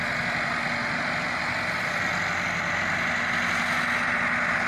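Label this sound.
tractor engine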